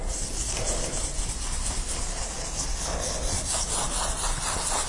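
Stencil brush bristles brushing dry chalk paint through a stencil onto brown paper: a run of quick, light strokes of bristles on paper.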